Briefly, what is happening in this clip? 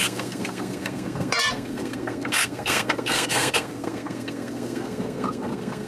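Cordless drill driving screws through a steel hairpin-leg mounting plate into a monkey pod wood slab.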